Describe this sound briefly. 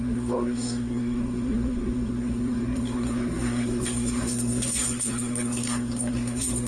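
A steady electrical hum runs under everything, with a dog's collar tags jingling now and then as it moves on its leash.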